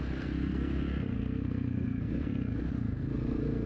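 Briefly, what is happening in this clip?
Motorcycle engine running as it is ridden over soft sand, its note shifting with the throttle, with some rattling from the bike.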